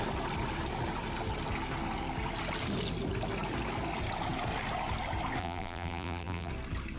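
Water from a poured bucket showering down through the holes of a plastic toy water table's palm-tree canopy in many thin streams, splashing into the water-filled basin below; it thins to a trickle from the spout near the end.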